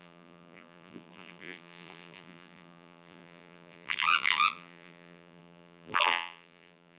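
German Shepherd puppy barking in play: a quick run of about four high-pitched yips about halfway through, then one bark near the end.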